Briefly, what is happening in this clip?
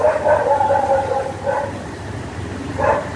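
An animal whining in the background.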